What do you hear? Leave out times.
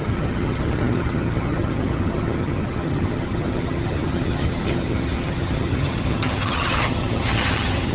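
City bus engines rumbling steadily as buses idle and pull away past the roadside.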